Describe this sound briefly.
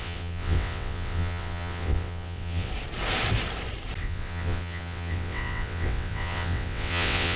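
Hurricane-force wind and driving rain near the eyewall of Category 4 Hurricane Laura, with wind buffeting the microphone.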